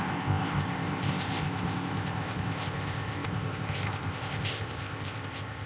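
Plastic-gloved hands tearing soy-braised beef apart by hand: soft crackling and squishing with many small ticks, over a steady low hum.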